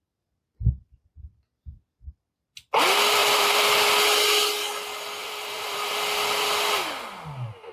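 Parkside PALP 20 A1 cordless air pump starting suddenly about two and a half seconds in and running flat out, a loud rush of air with a steady whine over it, around 99 dB on a sound level meter held beside it. It is switched off about six and a half seconds in and winds down with a falling whine. A few light clicks of the pump being handled come before it starts.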